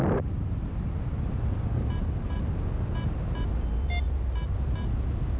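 Wind buffeting a GoPro microphone in paragliding flight, with a louder gust at the start. From about one and a half seconds in, a paragliding variometer beeps in short, evenly pitched tones, roughly two to three a second: the vario's climb signal.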